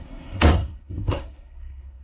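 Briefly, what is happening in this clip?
Doors and cabinet doors inside an RV being opened and shut.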